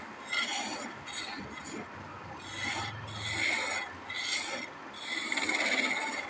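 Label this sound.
wood lathe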